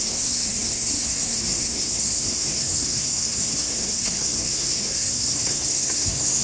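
Steady, high-pitched drone of insects calling in chorus, unbroken and unchanging in level.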